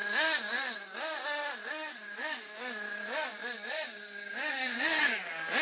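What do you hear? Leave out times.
Nitro RC buggy's small two-stroke glow-fuel engine revving up and down over and over as it is driven.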